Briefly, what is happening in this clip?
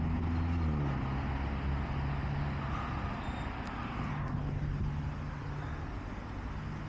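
Road traffic: a motor vehicle passes.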